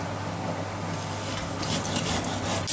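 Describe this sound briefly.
Kitchen knife cutting scoring slashes into a whole raw carp, with faint scattered crunching scrapes as the blade goes through the scales and skin, over a low steady hum.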